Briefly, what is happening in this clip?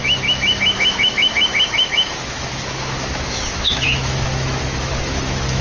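Songbird calling: a short falling whistle.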